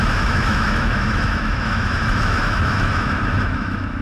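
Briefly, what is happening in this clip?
Yamaha XT600 supermoto's single-cylinder engine running while riding at road speed, mixed with wind rushing over the helmet camera.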